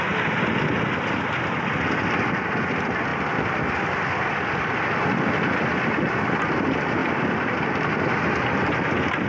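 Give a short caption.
Rotary log debarking machine running with logs tumbling and rubbing inside it: a loud, steady, noisy rush.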